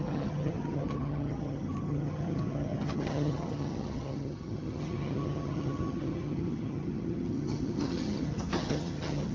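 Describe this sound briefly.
A Berlin U-Bahn train pulls into an underground station.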